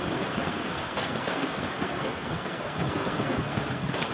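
Small sea waves washing against a shallow shore, with wind rumbling on the microphone.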